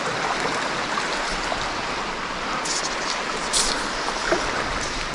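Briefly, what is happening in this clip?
Fast, high river running at runoff flow, a steady rushing noise.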